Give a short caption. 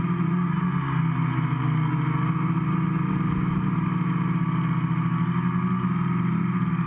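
Gaui 500X quadcopter's four brushless motors and propellers running through take-off and flight, heard from a camera on the frame: a loud, steady multi-tone buzz whose pitch wavers slightly as the throttle changes.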